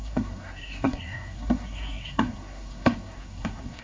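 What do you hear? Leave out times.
Small Stirling engine running on the cold of the ice beneath it.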